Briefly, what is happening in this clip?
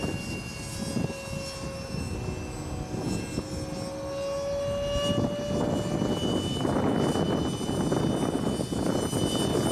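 Radio-controlled model jet in flight: its engine gives a steady high whine that wavers and bends in pitch as the model moves about the sky.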